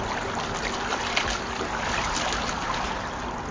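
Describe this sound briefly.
Water splashing and sloshing from a swimmer doing breaststroke in a pool, with several sharper splashes scattered through.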